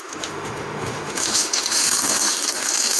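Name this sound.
water tap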